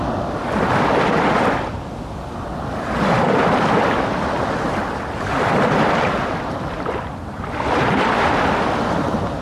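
Waves washing in and out, each a rushing surge that swells and fades, about one every two seconds.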